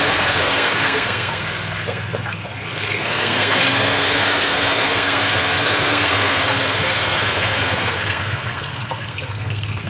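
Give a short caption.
Electric drill motor run without words.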